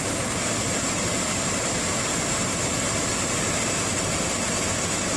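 Gas furnace's draft inducer motor running steadily, an even rush of fan noise with a thin high hiss, while the hot surface igniter heats up before ignition.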